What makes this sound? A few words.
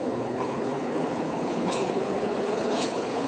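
metro train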